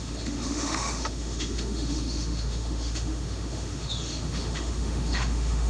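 Nestling birds begging: a string of faint, short, high chirps from the gaping young in the nest, over a steady low rumble that grows louder near the end.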